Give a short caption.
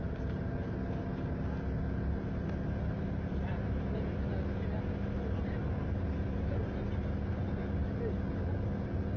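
A vehicle's engine running at a steady note over low road rumble while driving.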